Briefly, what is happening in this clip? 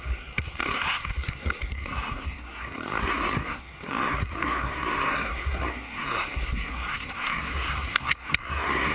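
Motocross bike's engine revving up and falling back over and over as it is ridden hard around a dirt track, with ride noise from the rough ground, heard from a camera mounted on the bike.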